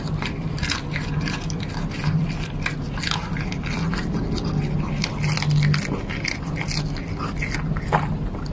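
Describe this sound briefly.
A cat biting and chewing whole cooked shrimp, shells and all: a quick, irregular run of crisp crunches and wet smacks.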